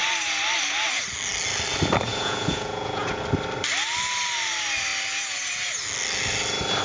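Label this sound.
angle grinder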